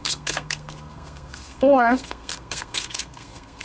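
A deck of oracle cards being shuffled by hand: a run of quick, papery clicks, densest at first and then thinning out.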